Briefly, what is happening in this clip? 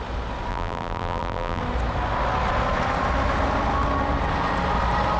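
Chrysler 200 retractable hardtop's power top mechanism running as the roof rises, sped up to double speed: a motor whine that climbs slowly in pitch over a low hum.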